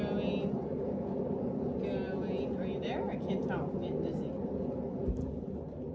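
Steady rumble of a paint spinner turning a large wet-painted canvas at speed.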